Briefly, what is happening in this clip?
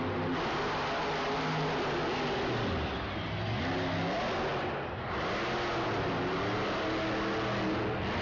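Monster truck's supercharged V8 engine revving hard, its pitch rising and falling again and again as the truck is driven across the dirt. Very loud.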